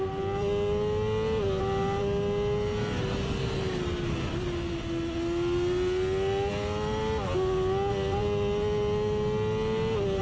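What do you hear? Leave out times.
BMW M 1000 RR's 999 cc inline-four heard on board at high speed. The engine note climbs and falls repeatedly as the bike accelerates and slows, with sudden pitch steps at the gear changes, over steady wind rush.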